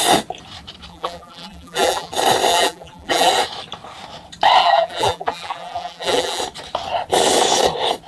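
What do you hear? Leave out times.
Close-up slurping of instant cup ramyeon noodles and broth, a string of short, loud slurps at irregular intervals.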